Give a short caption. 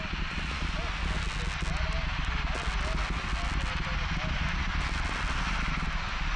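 Distant rumble and crackle of a Falcon 9's nine Merlin engines heard from the ground during first-stage burn, growing gradually louder.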